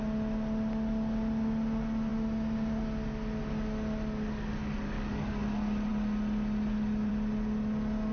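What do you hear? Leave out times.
Rally car's engine heard from inside the cabin, running hard at high speed with a steady, even note, easing off briefly a few times before pulling again.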